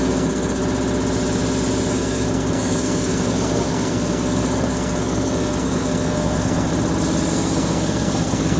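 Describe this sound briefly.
Stationary Hankyu 3000-series electric train humming steadily, its auxiliary machinery and rooftop air-conditioner units running while it stands. Short bursts of hiss come several times.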